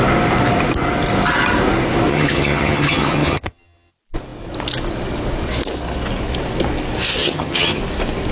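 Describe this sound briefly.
Close-miked eating sounds: sticky rice dumplings being chewed, with many small wet mouth clicks and smacks and chopsticks picking at the dumplings.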